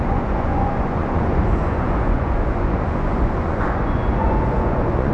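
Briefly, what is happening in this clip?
Subway train pulling into an underground platform.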